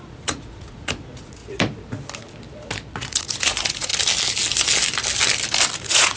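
Three sharp clicks as a stack of trading cards is handled. Then, from about three seconds in, the foil wrapper of a Bowman Draft jumbo trading-card pack is torn open and crinkled for about three seconds.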